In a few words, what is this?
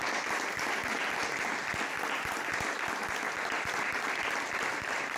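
applause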